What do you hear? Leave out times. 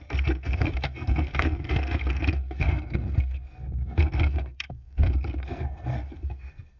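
Water sloshing and splashing, with wind rumbling on the microphone and many scattered clicks and knocks.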